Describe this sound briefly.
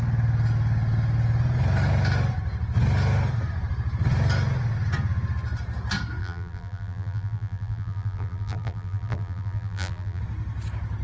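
Side-by-side UTV engine running under load as it climbs steel ramps into a pickup bed, its pitch rising and falling with the throttle.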